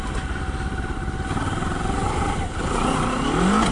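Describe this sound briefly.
Moto Morini X-Cape 650's 649cc parallel-twin engine running as the bike is ridden.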